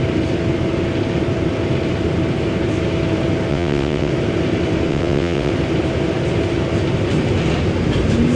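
Cabin sound of an Iveco Euromidi low-entry bus standing with its engine idling: a steady hum with a thin steady whine. Near the end the sound changes and grows a little louder, with a short rising note and a few clicks, as the bus begins to move off.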